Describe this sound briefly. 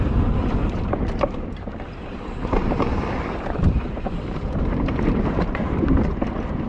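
Wind buffeting the microphone on a mountain bike riding down a dirt trail, mixed with tyre noise and scattered clicks and knocks from the bike.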